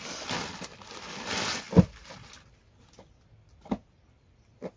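Rustling of a folded suit being handled and laid out on a cloth sheet, with a sharp tap about two seconds in. It then goes quiet apart from two short soft knocks near the end.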